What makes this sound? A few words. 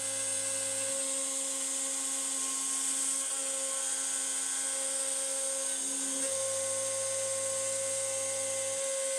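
CNC router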